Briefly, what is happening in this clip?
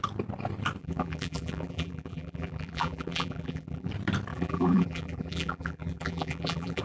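Close-miked eating sounds of two people eating roti with chickpea curry by hand: irregular wet chewing and lip smacks, a dense run of small clicks with a few louder ones.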